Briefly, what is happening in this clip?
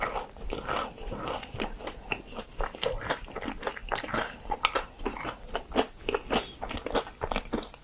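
Hong Kong egg waffle being bitten and chewed: steady crisp crunching and chewing, with louder crunchy bites now and then.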